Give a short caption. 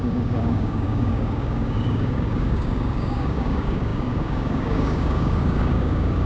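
Motorcycle riding through city traffic: the bike's engine running steadily under a heavy low wind rumble.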